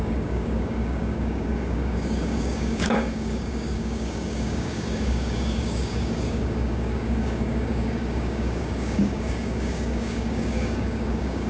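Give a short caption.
Steady low machine hum of a workshop.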